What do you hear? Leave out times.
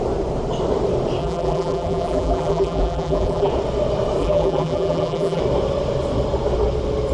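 Inside an MTR West Rail Line train braking into a station: rumble and the whine of the traction motors, which falls slowly in pitch as the train slows.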